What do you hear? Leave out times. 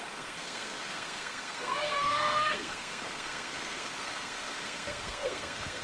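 Water of a snow-fed mountain stream rushing steadily.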